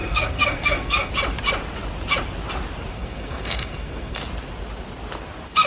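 A squirrel barking: a quick run of short, sharp, repeated calls, about four a second, then a few scattered ones, with a new run starting near the end. Two sharp clicks sound in the middle.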